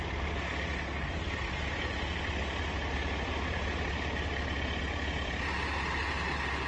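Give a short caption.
Fire engine's diesel engine idling steadily with a low rumble, the sound shifting abruptly a few times.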